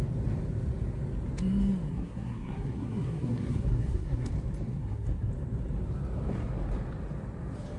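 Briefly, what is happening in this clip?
Car driving at low speed, heard from inside the cabin: a steady low rumble of engine and road noise.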